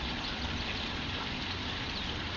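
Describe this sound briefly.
Steady outdoor background hiss, like rain or running water, with a low rumble underneath and no distinct events.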